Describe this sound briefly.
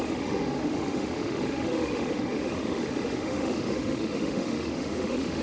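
Empty oil tank wagons of a freight train rolling past close by.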